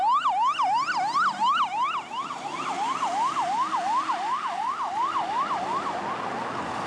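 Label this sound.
fire truck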